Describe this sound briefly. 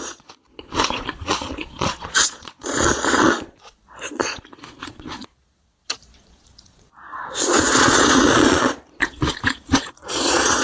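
Close-miked eating sounds.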